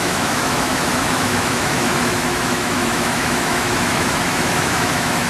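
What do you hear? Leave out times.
Rubber-tyred Montreal Metro train rolling into the station alongside the platform, a loud, steady rush of noise.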